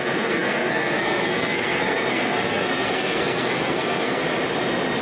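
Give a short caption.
Business jet engines running steadily at idle on the apron: an even jet rush with a thin, steady high whine over it.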